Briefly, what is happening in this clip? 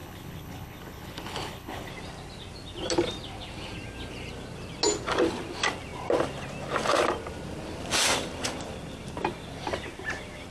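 Steel pipe wrenches clinking and knocking as they are lifted from a pile of tools and handled: about a dozen short, scattered metal knocks.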